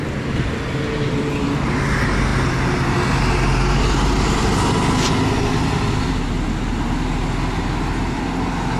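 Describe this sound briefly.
City bus driving past.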